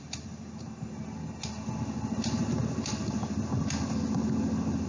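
A stylus clicking and tapping on a writing tablet during handwriting: about six sharp, separate clicks, roughly one a second, over a faint low rumble that grows after about a second.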